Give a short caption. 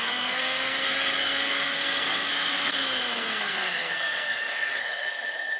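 Vintage 140-watt electric hand mixer running unloaded with its beaters fitted: a loud, steady motor whine.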